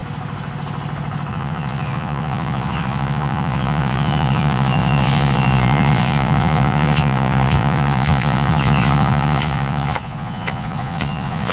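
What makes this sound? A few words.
digging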